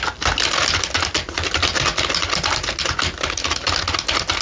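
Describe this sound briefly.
Computer keyboard being typed on fast and continuously, a dense run of key clicks with a few brief pauses.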